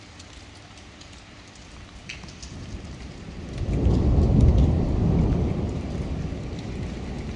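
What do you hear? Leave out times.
Thunder rumbling over steady rain.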